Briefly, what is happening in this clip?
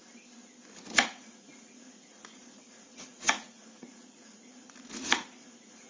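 Kitchen knife slicing a peeled sweet potato on a wooden cutting board.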